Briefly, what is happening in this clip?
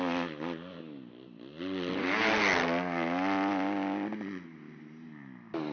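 Motocross dirt bike engine revving up and easing off again and again, its pitch rising and falling as it accelerates and shifts, with rough, noisy stretches in between.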